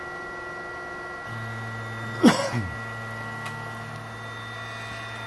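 FLSun QQS-Pro delta 3D printer running its auto-leveling routine: a steady electrical hum, with a lower hum joining about a second in. About two seconds in comes one short, loud sound that drops steeply in pitch.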